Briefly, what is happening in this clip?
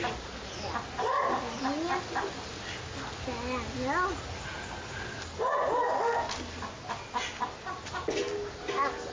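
Chickens clucking, with rooster crows among them.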